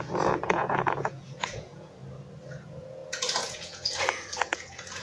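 Canned corn being tipped out of its tin into a pot of liquid, splashing and plopping in, with a few light clicks; the pouring is loudest in the second half.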